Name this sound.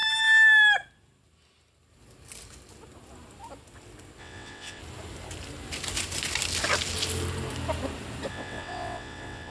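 rooster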